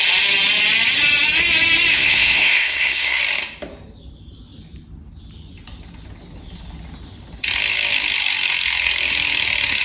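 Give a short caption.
Carbon-Ti X-Hub SP rear freehub, a roughened titanium 56-tooth ratchet ring with four pawls, freewheeling with an extremely loud, fast buzz as the rear wheel spins.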